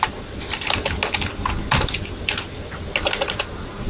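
Computer keyboard typing: irregular keystrokes several times a second, with two louder clacks, one about two seconds in and one near the end.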